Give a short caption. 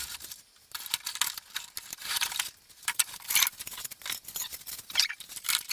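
Plastic packaging crinkling and cardboard rustling as parts are lifted out of a box: a continuous run of irregular crackles and rustles.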